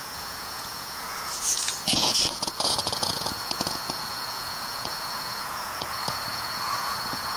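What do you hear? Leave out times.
Crickets chirring steadily in the background of a night-time outdoor scene.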